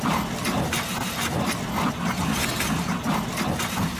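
Heavy truck's diesel engine running with a rough, uneven pulse. It eases off near the end.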